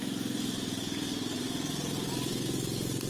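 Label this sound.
engine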